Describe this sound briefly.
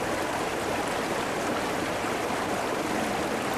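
Steady rush of flowing water from a gently falling waterfall and its clear mountain stream, even and unbroken throughout.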